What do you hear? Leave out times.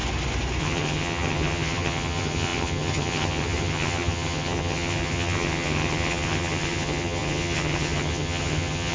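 Heavy rain and hail pelting a vehicle's roof and glass as a loud, steady wash of noise, over the low rumble of the vehicle driving on a wet road.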